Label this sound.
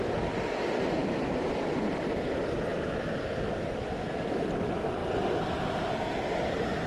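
surf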